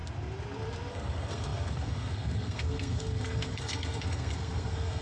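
Old, beat-up electric utility vehicle driving on pavement: a low rumble from the ride, and the electric motor's whine rising in pitch over the first second, then holding steady while the sound slowly grows louder. A few quick rattling clicks come from the vehicle around the middle.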